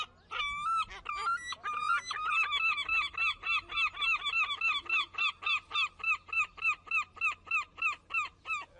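A bird calling over and over in quick, short, high notes. A few irregular notes open the run before it settles into a steady series of about three calls a second.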